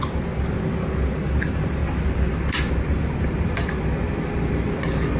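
A person chewing food while a metal spoon clicks and scrapes against a plate several times as more food is scooped up; the sharpest click comes about two and a half seconds in.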